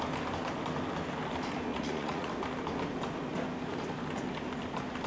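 HO-scale model passenger coaches rolling along the track: a quick, uneven patter of light clicks as the wheels cross the rail joints, over a steady low hum.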